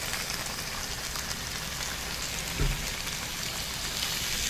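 Pork slices and vegetables sizzling on a hot electric griddle plate, a steady crackling frying sound, with one soft bump about three seconds in.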